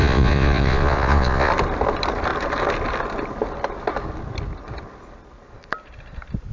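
Wind and rolling rumble from a moving bicycle dying away over about five seconds, then a few sharp, scattered clicks.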